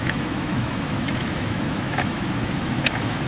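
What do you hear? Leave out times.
Light, scattered clicks and crackles from a clear plastic bottle and dry leaves being handled, about six short ticks in all.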